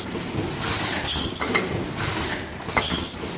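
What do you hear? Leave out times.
Ultrasonic mask ear-loop welding machine with a folding and counting conveyor in automatic operation: a rhythmic cycle of rapid mechanical clacking from its pneumatic actuators.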